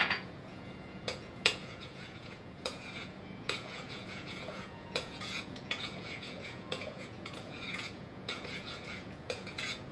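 Metal spoon stirring a thick mayonnaise dressing in a glass mixing bowl, clinking irregularly against the glass, with the loudest clinks in the first two seconds. Softer wet scraping runs between the clinks in the second half.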